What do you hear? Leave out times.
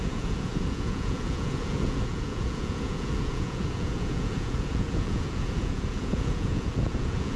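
Air handler's blower fan running with a steady, loud rush of air and motor drone, started by jumping the thermostat's red wire to green (fan).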